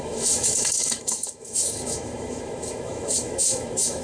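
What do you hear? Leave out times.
Seasoning containers being handled over a glass mixing bowl: several short bursts of rustling and rattling, as when granules are shaken from a small jar, over a steady low background noise.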